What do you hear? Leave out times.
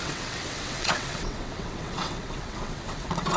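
Knife and hands working on a leather jacket fish, peeling its skin off. There is a run of short scrapes and rips at irregular intervals.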